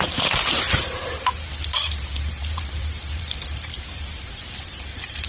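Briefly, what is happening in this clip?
A metal spork clinking and scraping in a stainless steel camp pot as stew is stirred and scooped. The clicks and taps are scattered.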